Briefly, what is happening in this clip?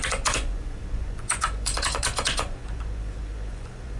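Computer keyboard being typed on to enter terminal commands, in several short runs of quick keystrokes with pauses between them.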